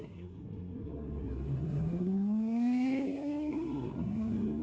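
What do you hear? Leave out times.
Sports car engines accelerating hard, one pull after another, the pitch climbing through each gear and dropping sharply at each shift.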